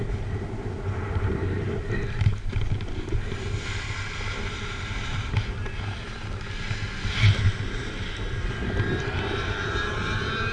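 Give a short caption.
Snowboard sliding and carving over packed snow, with wind rushing over the GoPro's microphone.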